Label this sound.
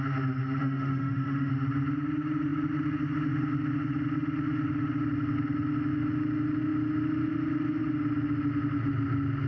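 quadcopter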